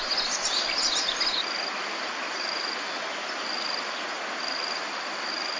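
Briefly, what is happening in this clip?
Outdoor ambience.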